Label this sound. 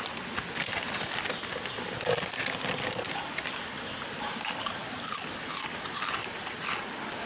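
chip bag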